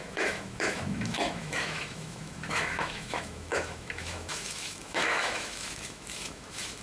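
A fork mixing a thick, mayonnaise-bound filling of mashed fish, grated cheese and egg in a large bowl: soft squelching and scraping, with irregular sharp clicks of the fork against the bowl and a longer scraping swish about five seconds in.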